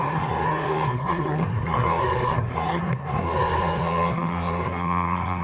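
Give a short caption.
Racing powerboat's engine running hard at full speed, its pitch wavering and dipping now and then as the hull rides over the waves, with rushing water and wind.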